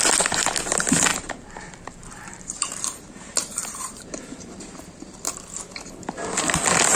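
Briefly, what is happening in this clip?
Soft, wet clicks of chewing a sugar-coated red candy.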